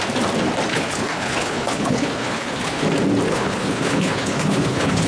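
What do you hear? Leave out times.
Small hailstones pelting concrete, soil and garden plants: a dense steady patter full of sharp little clicks from individual stones striking.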